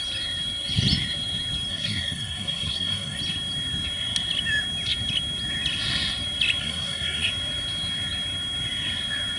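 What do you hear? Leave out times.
Birds chirping over the faint low rumble of a distant ČD Cargo class 742 diesel locomotive approaching.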